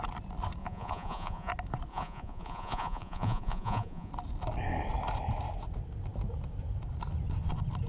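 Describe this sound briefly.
Fishing tackle being handled in a boat: irregular clicks and knocks.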